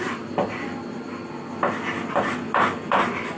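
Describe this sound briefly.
Chalk writing on a chalkboard: a run of short scratching strokes and taps.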